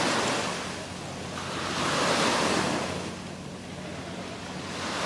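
Small sea waves washing in and out, a rushing noise that swells and fades about every two to three seconds.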